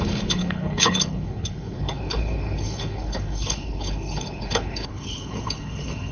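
A few light metallic clicks and taps as a bolt is fitted through the handle linkage of a hand-press juicer and a nut is gripped with pliers, over a faint low hum.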